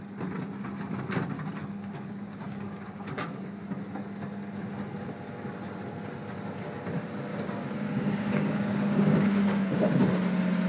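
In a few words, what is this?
wheel loader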